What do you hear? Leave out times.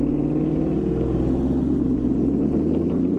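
Car engines running with a low, steady drone as cars pull out of the lot, led by a red sixth-generation Chevrolet Camaro.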